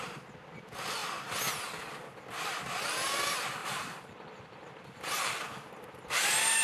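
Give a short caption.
Small electric drill running in bursts.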